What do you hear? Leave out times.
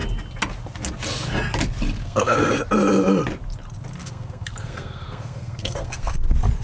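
A metal spoon scraping rice out of a plastic container, with small clicks and knocks of utensils, over a steady low hum.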